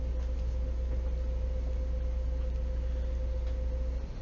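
A trawler yacht's inboard diesel engine running steadily under way, heard in the wheelhouse as a low drone with a steady whine above it. About four seconds in, the drone and whine drop as the throttle is pulled back.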